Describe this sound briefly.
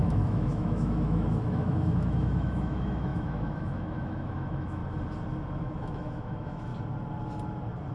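Solaris Urbino 18 III articulated bus's DAF diesel engine running steadily at a standstill, with two short beeping signals and a sharp click.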